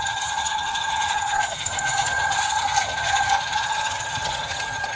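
Small live steam locomotive, an Accucraft Ruby, running past on garden-railroad track, with a steady shrill tone held at two pitches and a few light clicks.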